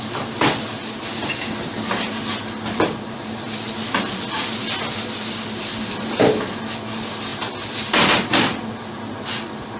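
A kitchen knife knocking on a cutting board as thin lemon slices are cut, with a few scattered knocks and clatters, two close together near the end, over a steady low hum.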